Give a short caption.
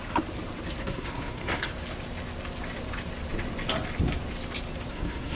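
A flock of budgerigars chirping and chattering in short, scattered calls, with soft rustles and light clicks from the hanging raffia-and-bead toy that they are pulling at and climbing on.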